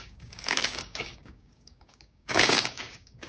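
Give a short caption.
Jelly slime squeezed and pressed by hand.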